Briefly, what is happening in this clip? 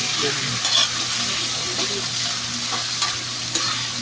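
Chicken pieces sizzling in hot oil in a wok while a metal ladle stirs them, with a steady hiss and a few light clinks and scrapes of the ladle against the pan.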